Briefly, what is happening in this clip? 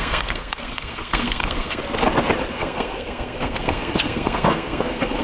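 Mountain bike ridden down a rough dirt trail: tyres rumbling over dirt and roots, with constant rapid knocks and rattles from the bike as it is shaken over the bumps.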